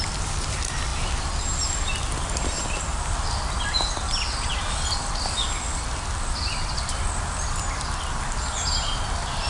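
Small birds chirping here and there over a steady low rumble, with a few faint knocks.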